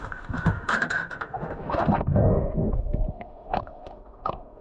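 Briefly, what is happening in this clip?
Gear knocking and clattering in a small aluminium boat, many sharp clicks and knocks over water slapping at the hull.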